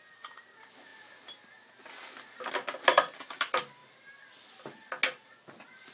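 Small hard plastic toy clicking and clattering as a baby handles and knocks it, with a quick flurry of clicks about two and a half seconds in and another sharp click a couple of seconds later.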